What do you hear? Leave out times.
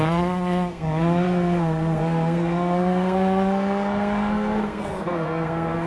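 Rally car engines running hard on a closed stage, heard in two separate passes.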